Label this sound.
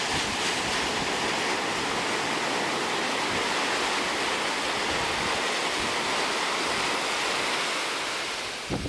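ocean surf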